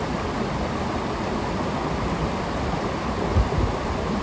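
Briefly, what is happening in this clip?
Shallow rocky stream rushing steadily over stones and small cascades.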